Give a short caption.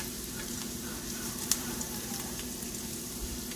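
Minced garlic sizzling in oil in a nonstick frying pan on lowered heat: a steady hiss with scattered crackles, as a silicone spatula stirs it around the pan.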